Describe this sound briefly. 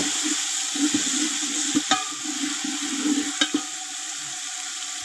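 Chopped tomatoes and onions sizzling in hot oil in a large metal pot, stirred with a metal ladle that scrapes along the pot.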